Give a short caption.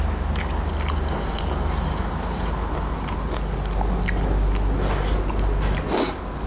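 Close-up eating sounds of a man chewing raw beef salad with crunchy raw garlic and vegetables.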